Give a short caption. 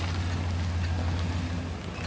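The 1995 Chevrolet K2500's 5.7-litre V8 idling with a steady low hum, a few light clicks over it.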